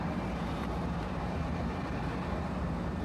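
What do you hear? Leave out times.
A truck engine running steadily at idle, a low even drone, with a few faint clicks over it.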